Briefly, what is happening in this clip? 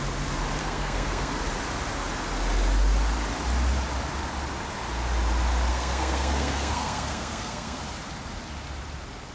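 Street traffic: several cars and a van driving past one after another, each one swelling and fading.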